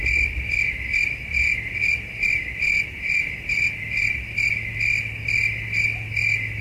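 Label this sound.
chirping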